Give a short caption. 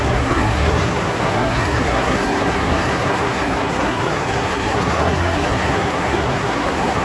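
River water rushing steadily over shallow rocky riffles.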